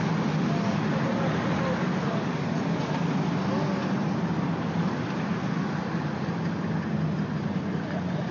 Dolazni peron, autobuska stanica, (Arrival bus station) Belgrade